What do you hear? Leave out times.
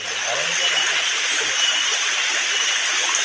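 Shallow rocky forest stream running and trickling over stones.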